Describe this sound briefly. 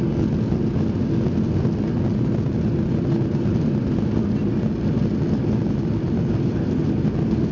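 Steady, loud roar inside the cabin of a Boeing 737-800 on its landing roll: the CFM56 engines together with the wheels rumbling along the runway at speed.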